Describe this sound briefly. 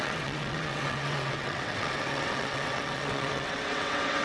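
Triumph Sprint ST 955i's three-cylinder engine heard from the rider's seat, pulling hard and easing off again and again through the bends, its pitch climbing and falling back several times, over steady wind rush.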